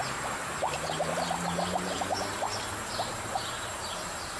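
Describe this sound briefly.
Water trickling from a garden hose into a shallow plastic paddling pool, as a steady hiss. Sharp little splashes come here and there as a husky moves its muzzle through the water.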